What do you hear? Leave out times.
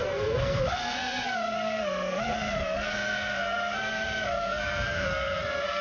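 FPV racing drone's motors and propellers whining, the pitch dipping and rising as the throttle changes, over a steady lower hum.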